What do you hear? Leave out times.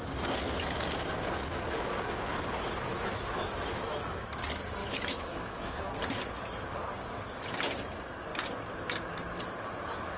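DÜWAG Kurbelwagen tram picking up speed.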